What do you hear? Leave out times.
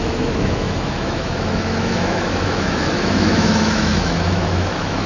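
Road traffic: motor vehicles passing with a low engine hum.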